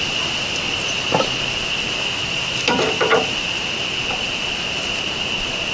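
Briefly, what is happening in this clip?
A long spirit level knocked and set down on the steel track of a portable band sawmill.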